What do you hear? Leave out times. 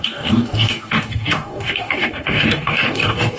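Screwdriver undoing screws on an inverter welding machine's housing: a run of irregular light clicks and scrapes.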